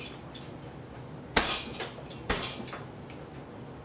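Sharp knocks on a hardwood floor during a martial-arts stepping kick: three knocks about half a second apart, starting about one and a half seconds in, the first the loudest.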